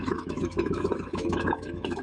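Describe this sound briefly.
Royal Enfield single-cylinder engine running with its rocker cover off, the exposed rocker arms and hydraulic tappets clattering in a rapid, even ticking as oil from a newly fitted BS4 oil pump floods over them.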